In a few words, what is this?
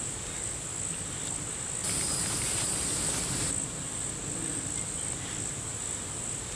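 insects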